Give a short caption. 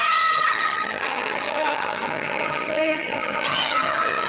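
Spectators talking and shouting in a gymnasium, with a basketball bouncing on the hardwood court.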